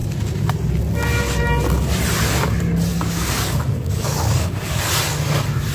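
Hands raking and squeezing through wet, gritty sand in a plastic tub: a rough scraping crunch that comes in repeated surges from about two seconds in. A vehicle horn toots briefly about a second in, over a steady low rumble.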